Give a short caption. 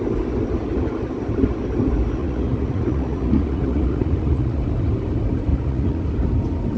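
Passenger train running on the track: a steady low rumble with a few sharp knocks.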